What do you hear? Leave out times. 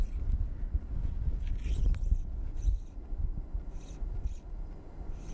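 Wind buffeting the action-camera microphone, a steady low rumble, with several faint short swishes of fly line being cast and stripped.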